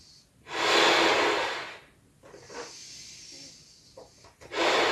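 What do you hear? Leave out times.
A person blowing up a Belbal latex balloon by mouth.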